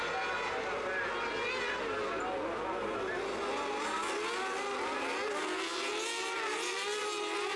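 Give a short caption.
A pack of kartcross buggies racing together, their high-revving motorcycle-derived engines overlapping and rising and falling in pitch as the drivers accelerate, shift and lift through the corners.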